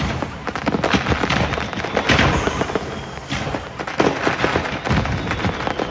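Fireworks going off in a dense run of bangs and crackles, the loudest burst about two seconds in, thinning out and fading near the end. A faint, steady high whistle runs through the second half.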